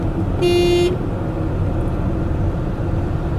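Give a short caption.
Steady road and engine noise heard inside a moving car's cabin.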